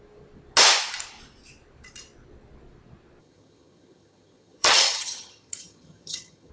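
Umarex airsoft Glock 17 pistol firing two shots about four seconds apart, each a sharp pop with a short tail, followed by a few much fainter clicks.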